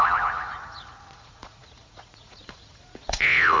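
A pitched tone that glides up, then wavers in pitch as it fades away over about a second and a half. A second wavering tone dips and rises near the end, running into a voice.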